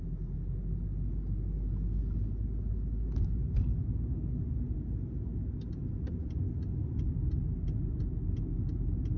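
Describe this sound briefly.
Car driving through city streets: a steady low rumble of engine and tyres on the road.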